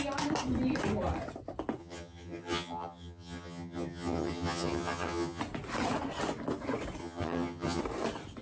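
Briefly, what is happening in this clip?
Gift packaging being torn open and handled, crinkling and rustling in quick, irregular crackles.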